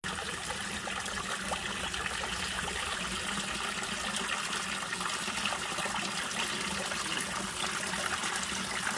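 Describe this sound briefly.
Backyard pond waterfall: a steady stream of water pouring off a stone spillway and splashing into the pond below.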